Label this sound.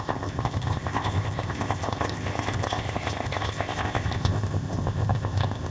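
bong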